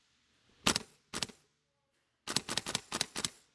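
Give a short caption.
Airsoft gunfire from a KWA LM4 gas blowback rifle.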